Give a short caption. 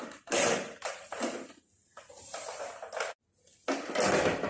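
Tower fan's plastic housing being pried open and lifted off: a run of sharp, irregular plastic snaps and knocks as the locking clips give way and the shell clatters against the frame.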